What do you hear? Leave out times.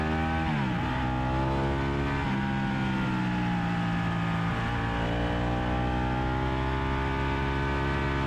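Ducati Panigale 1199S's Superquadro V-twin engine heard from on board at track speed. The revs climb and fall through the gears.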